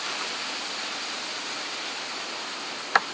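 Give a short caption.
Steady rushing outdoor background noise, with a few short sharp clicks scattered through.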